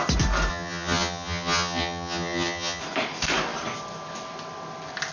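Kitchen knife cutting a yellow courgette lengthwise in half on a plastic cutting board: a few scattered short knocks and scrapes of the blade through the flesh and onto the board, the loudest near the end.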